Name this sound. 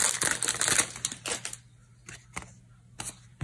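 plastic packaging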